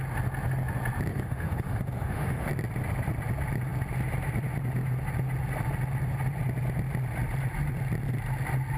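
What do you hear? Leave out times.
Steady rush of wind buffeting the microphone of a camera mounted on a bicycle descending a mountain road at speed: a loud, even low rumble with a hiss above it.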